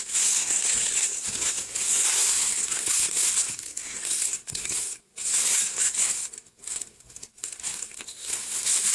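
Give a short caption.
Thin plastic bag crinkling and rustling in repeated bouts as cats struggle and wrestle in it.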